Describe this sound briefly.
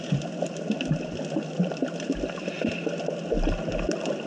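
Underwater ambience picked up by a camera in its waterproof housing on the seabed: a steady, muffled wash of moving water with irregular clicks and crackles and a few low thumps.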